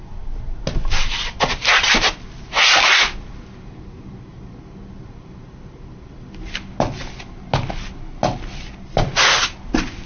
FOOTSTEP SNEAKERS TILES
I recorded my footsteps with Zoom H64n